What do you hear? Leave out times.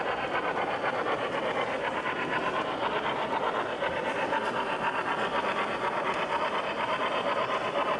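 Steady babble of many voices in a busy exhibition hall, with the running noise of a model train on its track.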